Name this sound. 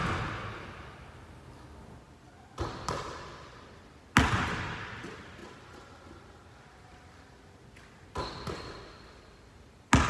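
basketball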